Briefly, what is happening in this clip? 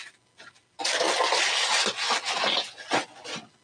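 Rustling and scraping of trading cards and their packaging being handled: a few short bursts.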